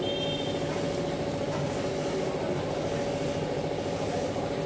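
Honda Activa scooter's single-cylinder engine idling steadily, with the CVT cover off and the clutch bell exposed.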